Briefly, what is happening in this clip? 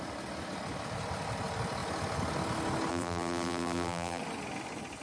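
1981 International Harvester 1486 tractor's turbocharged six-cylinder diesel engine idling steadily.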